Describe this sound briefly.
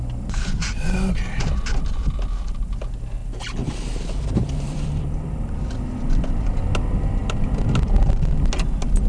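Car engine and tyre rumble heard inside the cabin while driving slowly through fresh snow.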